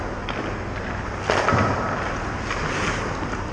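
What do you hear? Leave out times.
Hockey skate blades scraping on rink ice.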